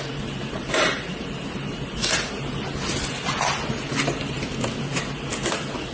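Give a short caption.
Scattered clicks, knocks and short scrapes of hand work on a treadmill: the plastic motor cover coming off, and the hex key, cables and metal roller being handled.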